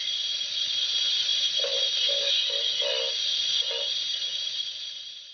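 A steady, loud hiss with five short low tones about halfway through, fading out at the end.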